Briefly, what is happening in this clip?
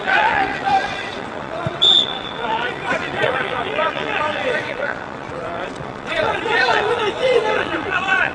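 Indistinct shouts and calls of players across an outdoor football pitch, with occasional thuds of the ball being kicked.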